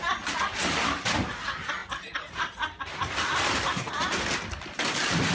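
A woman laughing hard in quick, repeated bursts.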